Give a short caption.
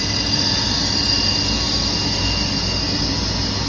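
Steady drone of running machinery: a low hum with faint high whining tones over a hiss.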